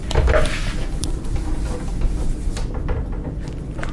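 Cloth wiping a whiteboard clean: a run of uneven rubbing strokes that dies away after about three seconds, with a sharp click a little over a second in and another near the end.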